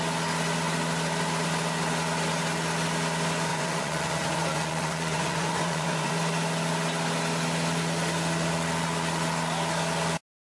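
Van's RV-8 light aircraft's piston engine and propeller running at a steady speed, heard from inside the cockpit as an even drone that cuts off suddenly near the end.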